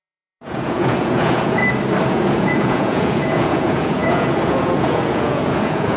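Steady, dense gym room noise with faint, indistinct clatter, cutting in abruptly about half a second in.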